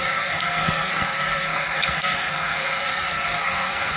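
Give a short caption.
A steady hiss of shop background noise with scattered sharp metal clicks and taps.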